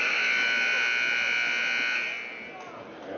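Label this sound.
scoreboard buzzer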